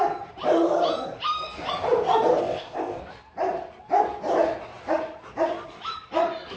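Dog barking repeatedly, about two barks a second, with a few longer drawn-out barks in between.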